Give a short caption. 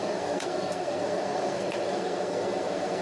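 A cleaver chopping rapidly on a wooden chopping block, mincing garlic, over a steady background hum.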